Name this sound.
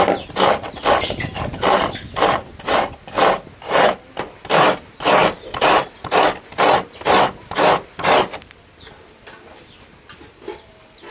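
coconut grating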